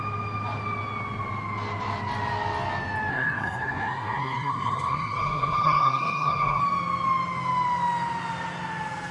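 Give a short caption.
Siren wailing.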